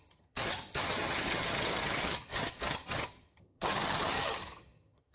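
Pneumatic air ratchet running in bursts as it snugs down the bolts on an exhaust flange. It gives several short rattling bursts and two longer runs of about a second each, the second near the middle.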